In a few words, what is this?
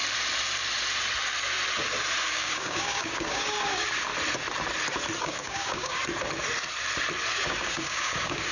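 frying meat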